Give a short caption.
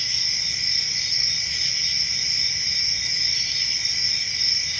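Steady high chirring of crickets, a night-time insect ambience, with a low rumble underneath.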